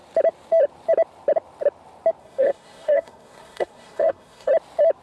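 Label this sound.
metal detector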